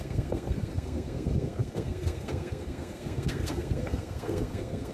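Open box freight wagons rolling past, their steel wheels and bogies giving an uneven low rumble and clatter on the rails, with a few light clicks in the second half.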